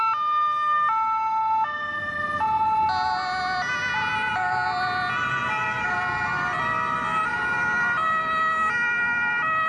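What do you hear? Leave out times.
A convoy of emergency vehicles passing, several German two-tone sirens (Martinshorn) sounding at once at different pitches and out of step with one another, over the engines of the vehicles.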